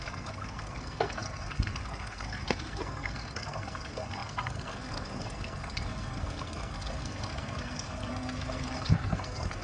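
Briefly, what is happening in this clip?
Steady trickle and splash of running water into a garden pond, with occasional brief low bumps.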